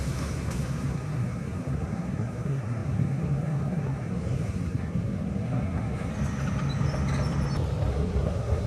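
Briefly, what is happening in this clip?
Kobelco excavator's diesel engine running steadily.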